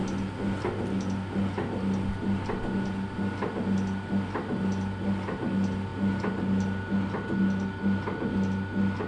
Strekkerweg, Amsterdam, Nederland - Wasted Sound Construction site
Noord-Holland, Nederland